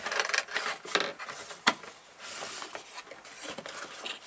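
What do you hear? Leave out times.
Cardboard packaging being handled: the flaps and inner insert of a small accessory box pulled open and shifted by hand, in scattered rustles, scrapes and light clicks.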